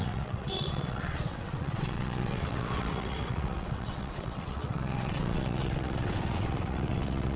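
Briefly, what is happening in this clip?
Motorcycle engine running while riding slowly through town traffic, heard from the rider's seat.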